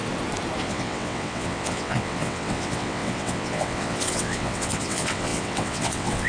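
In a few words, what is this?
horse hooves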